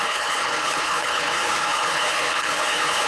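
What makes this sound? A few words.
3D printer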